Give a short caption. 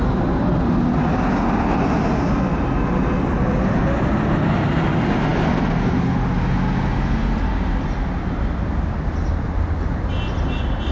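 City road traffic: a steady hum of cars and buses.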